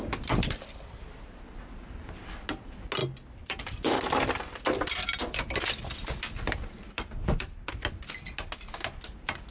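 Icicles along a roof eave being knocked off with a snow brush: a fast, irregular run of sharp cracks, snaps and glassy clinks as the ice breaks and falls, coming thickest in the middle.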